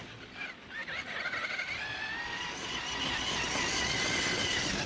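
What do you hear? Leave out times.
Axial SCX6 1/6-scale electric 4WD RC crawler driving: its motor and gears whine, rising and falling in pitch with the throttle and dipping briefly a few times as it lets off.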